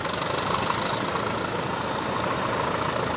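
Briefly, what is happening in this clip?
Train passing: a rake of London Underground S Stock carriages hauled by Class 20 diesel locomotives, with a steady rumble and clatter of wheels on rail.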